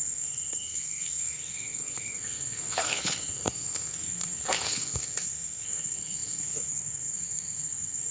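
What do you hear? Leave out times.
A steady high-pitched insect chorus of forest crickets or cicadas drones throughout.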